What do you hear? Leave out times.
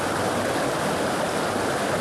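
Shallow river water rushing over a riffle, a steady, unbroken noise.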